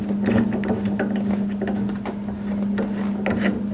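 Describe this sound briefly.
Irregular clicks and metal rubbing from the carriage and cross slide of an unpowered mini metal lathe being worked by hand, over a steady low hum.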